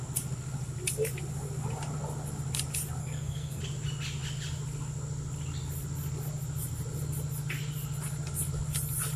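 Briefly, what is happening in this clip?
Steady low hum with a faint high whine, broken by scattered sharp clicks and crackles.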